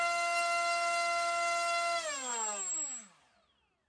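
MultiStar V-Spec 2205 2350 kV brushless racing-drone motor spinning a TGS 5x5 propeller on a 3-cell pack during a thrust test: a loud, steady high-pitched whine. A little over two seconds in the power is cut and the whine falls in pitch and dies away as the prop spins down.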